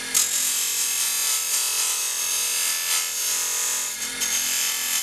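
Homemade drill-shank detail cutter with a rounded bowl-gouge grind cutting into hardwood spinning on a lathe: a loud scraping cut that starts about a third of a second in and goes on with small dips in level, over the steady hum of the running lathe.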